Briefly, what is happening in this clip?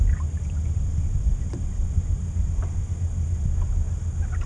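Steady low rumble of wind and water around a small boat on open water.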